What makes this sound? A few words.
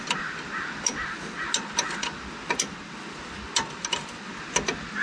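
brake line fitting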